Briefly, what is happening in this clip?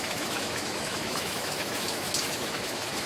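Steady rain pattering on forest foliage, a dense hiss of many small drops with a few sharper ticks.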